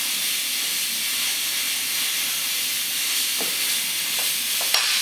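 Steady hiss throughout, with a few light knocks about three and a half to five seconds in, the last the loudest, as the rubber-coated end of a hammer handle presses a new mechanical seal into its pocket in the pump bracket.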